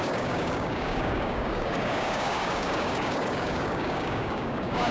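Sukhoi Su-30MKI jet fighters flying past overhead in formation, a loud steady jet roar. About four and a half seconds in, a man's commentary voice begins over the jet noise.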